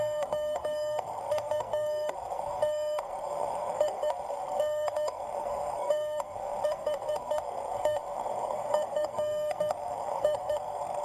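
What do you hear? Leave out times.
Morse code sent on a semiautomatic 'bug' key.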